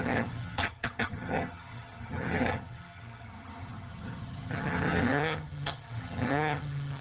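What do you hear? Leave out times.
Mercedes-AMG A45 4Matic's turbocharged 2.0-litre four-cylinder revved in repeated short throttle blips at standstill, with its sports exhaust flaps open in Race mode. Each rev rises and falls back, and several end in sharp pops and crackles on the overrun: the deliberate backfires of the flap exhaust.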